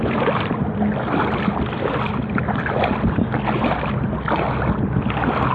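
Seawater splashing and sloshing close to the microphone in irregular small splashes, over a steady low hum.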